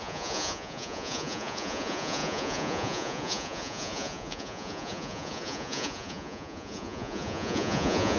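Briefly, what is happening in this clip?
Ocean surf washing up a beach: a steady rush of breaking water.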